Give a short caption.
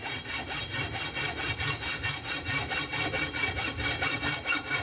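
Hand hacksaw cutting through an aluminum pool pole clamped in a vise: fast, even back-and-forth rasping strokes of the blade through the metal tube.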